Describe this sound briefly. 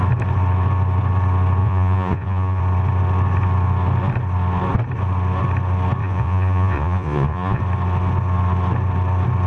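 Racing powerboat's engine running hard at a steady high pitch, heard onboard with wind and water rushing past.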